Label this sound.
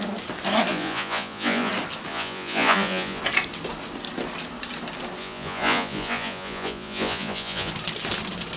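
dog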